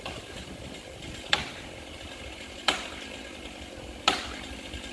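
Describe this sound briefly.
Chainsaw cutting eucalyptus at high revs, its pitch dipping and recovering as the chain loads in the cut.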